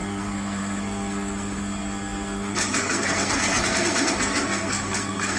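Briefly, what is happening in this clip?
Brother industrial lockstitch sewing machine stitching satin.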